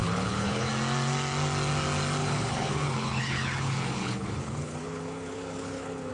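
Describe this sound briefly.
Full-size demolition derby cars' engines revving hard over and over, the pitch climbing and falling as the cars accelerate, back up and go again.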